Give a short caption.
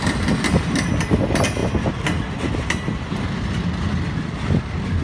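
Railroad flatcars carrying track maintenance machines rolling past close by: a steady rumble of steel wheels on rail with rapid clicking.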